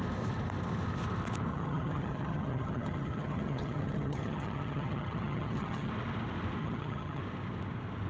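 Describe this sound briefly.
Steady low vehicle rumble heard from inside a car.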